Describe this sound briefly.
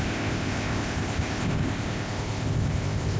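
A broad waterfall: water pouring steadily over the drop in an even rush.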